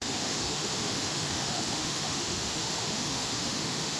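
Muddy floodwater rushing over a bridge and pouring off its edge in a loud, steady rush, with a split-second dropout just after the start.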